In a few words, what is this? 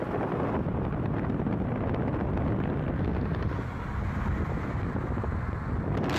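wind noise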